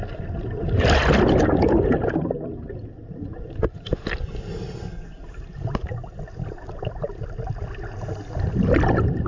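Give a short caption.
Scuba diver breathing through a regulator underwater.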